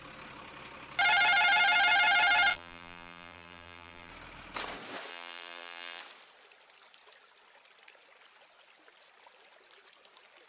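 Truck engine running steadily, with a loud warbling horn blast lasting about a second and a half near the start. The engine cuts off about four and a half seconds in as the toy tipper truck hits the water with a splash, followed by faint lapping water.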